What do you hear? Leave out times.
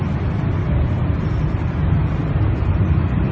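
Steady low rumbling noise, even throughout, with no distinct knocks or calls.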